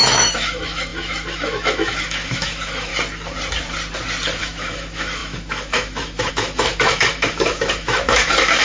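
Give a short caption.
A wire whisk beating eggs and flour into a batter in a plastic bowl.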